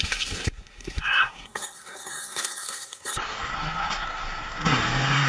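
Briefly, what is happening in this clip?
Two-stroke dirt bike engine revving up and down under riding, its note rising and falling with each burst of throttle, with knocks and clatter from the rough ground.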